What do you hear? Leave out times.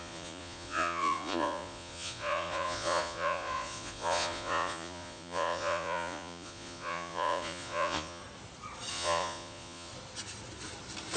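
A dog barking repeatedly in short calls.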